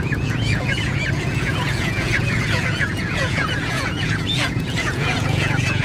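A crowd of live broiler chickens, bunched and hung upside down by their feet, giving many short, high, overlapping squawks and cheeps without pause. A steady low hum runs underneath.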